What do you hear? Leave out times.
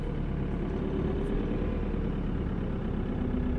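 Camper van engine running steadily with a low rumble.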